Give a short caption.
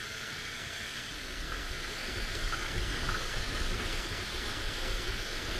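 Bambu Lab 3D printer running a print: a steady rushing whoosh of its cooling fans over a low hum, with a few faint ticks.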